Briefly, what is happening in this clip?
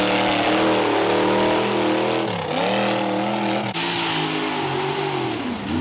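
Mud bog trucks' engines revving hard at high rpm as they power through a mud pit, pitch rising and falling as the wheels spin and bite. Several runs follow one another with abrupt cuts between them.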